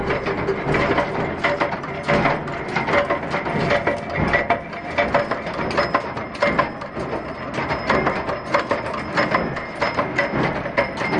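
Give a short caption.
Mechanical flywheel power press running in a metal workshop: dense, rapid metallic clatter and ticking over a steady hum.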